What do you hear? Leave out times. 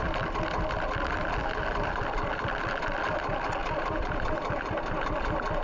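Small engine of a motorized outrigger fishing boat running steadily while under way.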